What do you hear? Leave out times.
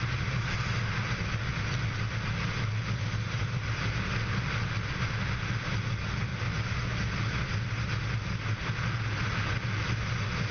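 Motorcycle engine running at a steady highway cruise, a constant low drone with wind and road noise rushing over a microphone mounted on the bike.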